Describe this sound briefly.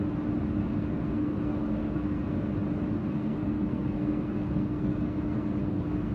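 Cabin noise of an Airbus A330-300 climbing just after takeoff: a steady rush of engines and airflow under a constant hum.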